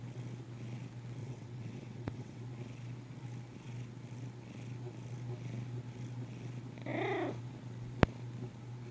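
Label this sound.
cat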